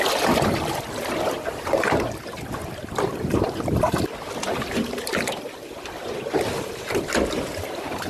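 Seawater sloshing and slapping irregularly against the side of a small boat, with wind on the microphone.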